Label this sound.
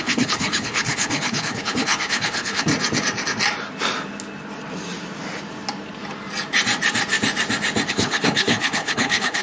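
file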